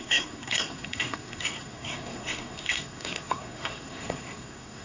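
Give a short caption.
Ridgid 10-inch pipe wrench being adjusted.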